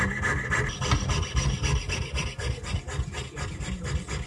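A jeweler's saw blade cutting through a copper-nickel clad Susan B. Anthony dollar coin in rapid back-and-forth strokes, making a steady metallic rasping. The rasp grows brighter a little over half a second in.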